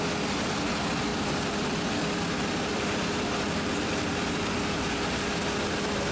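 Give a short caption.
A motor vehicle's engine running at a steady pitch under a loud, even rush of noise, with no change in speed or load.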